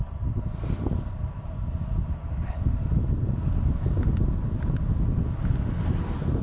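Wind buffeting the microphone during a fast downhill ride: a heavy, steady rumble, with a faint steady whine underneath and a few light clicks.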